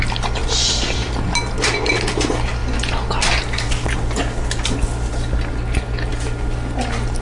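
Two people eating noodles: chewing and slurping, with scattered small clicks of forks and a spoon against glass bowls and a short slurp about half a second in.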